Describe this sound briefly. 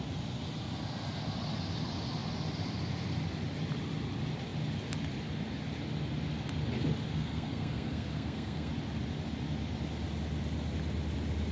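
Street traffic: a steady low engine idle.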